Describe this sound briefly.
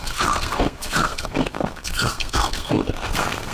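Close-miked biting and chewing of frozen ice: a dense run of crisp crunches and cracks as the ice breaks between the teeth, with wet mouth sounds.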